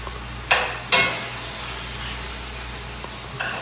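Chicken and vegetables sizzling in a hot skillet. Two sudden sharp sounds come about a second in, then a hiss of frying that slowly fades.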